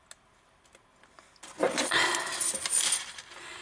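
Metal clattering and clinking for about two seconds from about one and a half seconds in, as a steel ruler is picked up and handled against twisted craft wire, after a single light click just after the start.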